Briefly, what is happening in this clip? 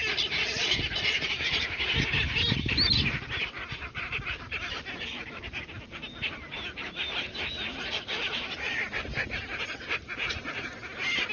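A feeding flock of gulls and ducks calling on the water, with splashing and flapping among them.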